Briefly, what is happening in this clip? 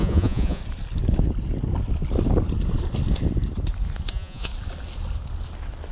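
Wind rumbling on the microphone of a body-worn camera, with rustling handling noise and a few sharp clicks.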